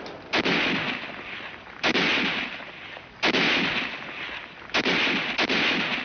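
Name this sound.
gunfire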